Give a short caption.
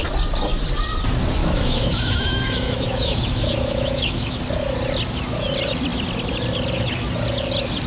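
Open-air rural ambience with many small birds chirping.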